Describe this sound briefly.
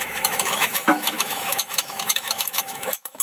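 Hand tools on the steel nuts and bolts of a Boxford lathe's motor drive unit: a spanner and a socket ratchet clinking and clicking in quick runs as the mounting bolts are undone.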